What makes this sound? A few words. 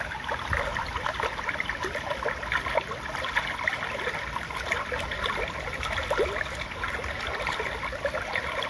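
stream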